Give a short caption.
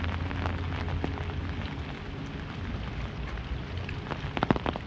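Rain pattering on an umbrella overhead: a dense, steady patter of drops hitting the canopy.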